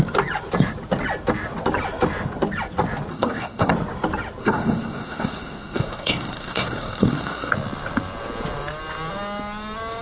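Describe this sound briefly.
Floor jack being pumped under a lawn tractor, its pump and handle clicking faintly and irregularly.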